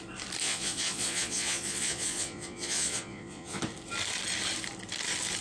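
Foil sachet crinkling and crackling as it is handled and opened, then shaken so that crushed potato-chip pieces pour out of it near the end.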